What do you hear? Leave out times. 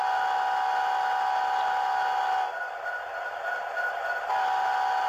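Model diesel air horn from the sound decoder of a Bachmann HO SD70ACe, played through its small onboard speaker.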